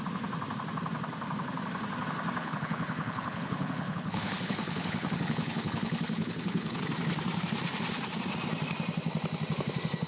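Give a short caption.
Boeing CH-47 Chinook tandem-rotor helicopter running on the ground, a steady rapid rotor beat with a thin high turbine whine.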